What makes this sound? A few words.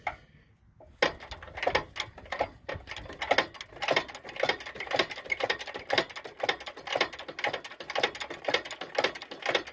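crane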